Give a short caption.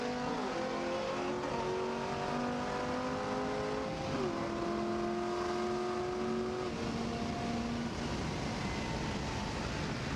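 770 hp Mustang Cobra's V8 at full throttle, heard from inside the car.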